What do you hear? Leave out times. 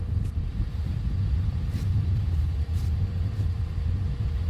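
Snow brush sweeping heavy snow off a car's roof and rear window, over a steady low rumble.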